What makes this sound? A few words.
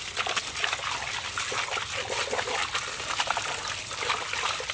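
hose water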